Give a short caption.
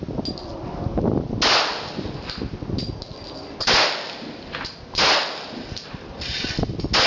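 Two 1911 .45 ACP pistols fired one in each hand.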